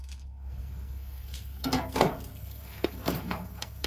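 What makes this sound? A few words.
ice chips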